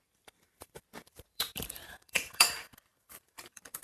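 Irregular clicks and rustling handling noise, with light clinks of a metal spoon in a bowl; the loudest rustles come about halfway through.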